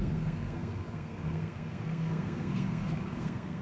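Steady low mechanical hum of indoor background machinery, with a few faint ticks about three seconds in.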